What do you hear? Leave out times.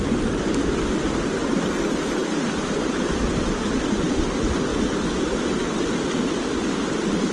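Shallow creek water rushing over rocks in a riffle: a steady rush with no break.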